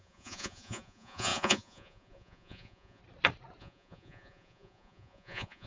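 A small clear plastic bag rustling as it is handled, with a few sharp clicks of small wooden blocks being set down on a workbench, the loudest about three seconds in.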